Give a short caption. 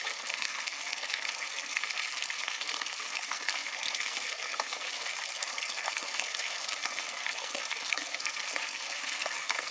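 Stream water spilling steadily through a narrow gap between rocks into a mosquito-net fish trap.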